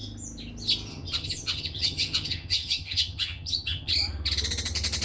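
Caged long-tailed shrike (cendet) singing loud and piercing: a fast run of short, sharp chirping notes, closing near the end in about a second of harsh, buzzing rattle.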